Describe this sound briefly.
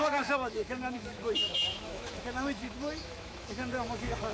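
Men talking in a street crowd over steady traffic noise.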